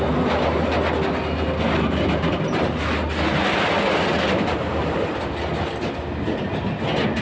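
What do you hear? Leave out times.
Freight train of covered wagons and tank wagons rolling past close by: a steady rumble of wheels on rail, with clicks and clatter over the rail joints.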